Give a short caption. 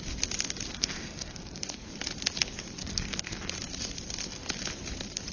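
Bonfire of dry branches and brush crackling, with frequent irregular sharp pops.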